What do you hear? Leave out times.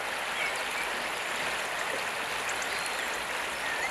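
Steady rushing of a flowing river, an even wash of water noise.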